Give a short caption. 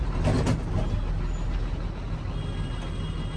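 Inside a moving Haryana Roadways bus: steady engine and road rumble as it drives through town traffic.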